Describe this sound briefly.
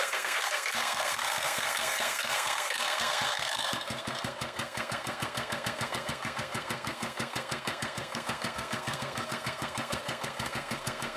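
1985 Yamaha Virago XV700's V-twin being cold-started on its electric starter.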